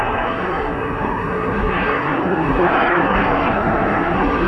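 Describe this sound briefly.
Airbus A330-300's Rolls-Royce Trent 700 turbofan engines on final approach, a steady jet engine noise as the airliner passes low with its landing gear down.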